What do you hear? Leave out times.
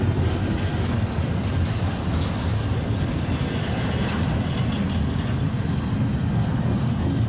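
Intermodal freight train cars rolling past close by: a steady, loud rumble and clatter of wheels over the rails.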